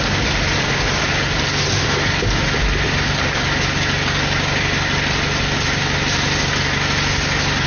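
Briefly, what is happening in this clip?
A small box truck's engine idling steadily, with a few dull thumps and knocks as crates and boxes are loaded onto its cargo bed.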